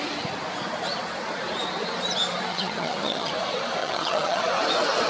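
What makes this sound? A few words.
sparrow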